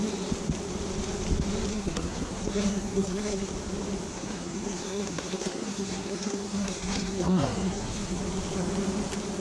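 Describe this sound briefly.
Wild honeybees buzzing steadily in a swarm around their opened nest, a constant low hum, with a few short knocks as the comb is handled.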